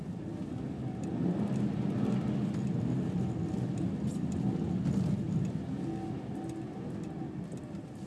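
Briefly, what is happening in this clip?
BMW E46 328i's inline-six engine heard from inside the cabin, its revs rising and falling as the car is slid around on snow, with light rattling.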